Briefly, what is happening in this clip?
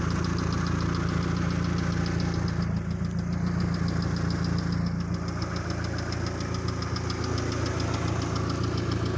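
Car engine idling steadily, heard close up in the engine bay, with an extraneous noise in its running that the owner is trying to track down.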